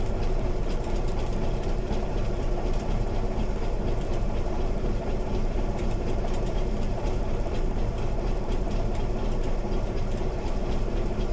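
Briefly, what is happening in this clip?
Crawler bulldozer's diesel engine running steadily, with an even, unchanging low drone.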